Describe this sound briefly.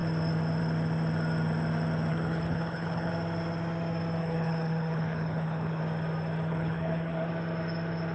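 Small benchtop metal lathe running while it turns down a metal pipe: a steady hum with a faint high whine.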